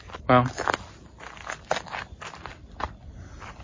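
Footsteps on a dirt and gravel trail, a short step about every third of a second, after a brief voice sound about half a second in.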